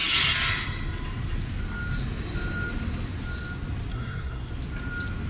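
A bus's air brakes let off a loud hiss, then its reversing alarm starts beeping steadily, just under two short beeps a second, over a low engine rumble.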